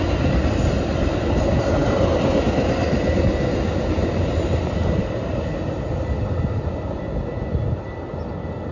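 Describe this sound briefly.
Metra MP36PH-3C diesel locomotive passing close by.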